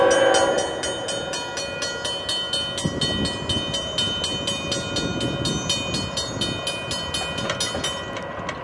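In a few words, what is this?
train horn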